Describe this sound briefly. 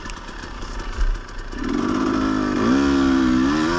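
Dirt bike engine under hard riding, revving up and dropping back again and again as the throttle is worked. Sharp knocks and rattles come through it now and then.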